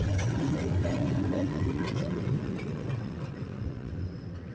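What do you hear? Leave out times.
Freight train cars rolling past, their wheels clacking over the rail joints.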